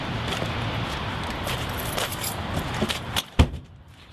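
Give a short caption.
Keys jangling and clinking over a steady rumbling background.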